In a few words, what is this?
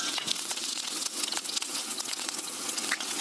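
sizzle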